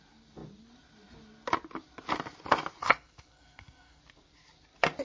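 Plastic grinder-jar lid clicking and knocking as it is fitted and twisted onto a small clear jar of herbs. A cluster of sharp clicks comes about one and a half seconds in, with a single click near the end. No grinder motor is running.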